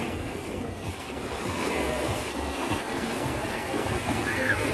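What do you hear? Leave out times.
Small waves washing onto a sandy shore in a steady wash of surf, with wind buffeting the microphone.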